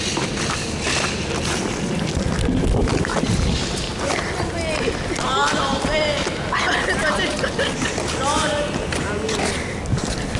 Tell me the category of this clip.
Soundscapes > Urban